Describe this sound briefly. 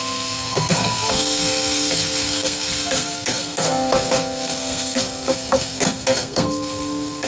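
A metal spatula scraping and knocking against a wok as glutinous rice is stir-fried, with a light sizzle.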